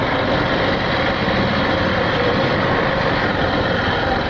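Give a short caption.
Yamaha Factor 150's single-cylinder engine running as the motorcycle is ridden slowly, its pitch rising and falling with the throttle, under a steady rush of road and wind noise.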